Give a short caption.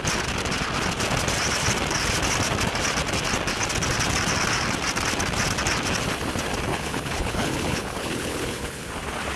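Motorcycle riding at road speed, heard as a constant rush of wind over the microphone with rapid crackling buffets and the bike's engine and road noise underneath.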